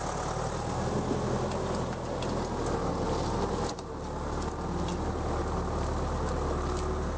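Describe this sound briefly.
Ford 5600 tractor's three-cylinder diesel engine running steadily as it hauls a forestry trailer loaded with logs along a forest track.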